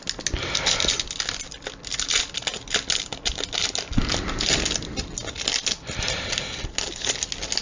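Foil wrapper of a trading-card booster pack and its cards being handled: faint, irregular crinkling, tearing and rustling, busier a little past the middle.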